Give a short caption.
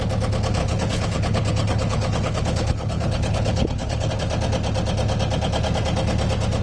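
A sailboat's auxiliary engine running steadily, a loud fast even rattle of firing pulses over a low hum.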